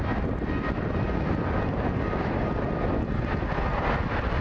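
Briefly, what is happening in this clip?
Boeing 737's CFM56 jet engines at takeoff power through the takeoff roll and lift-off.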